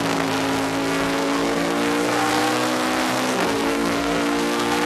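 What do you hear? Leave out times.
Onboard sound of a Ducati 1000DS air-cooled L-twin at racing speed.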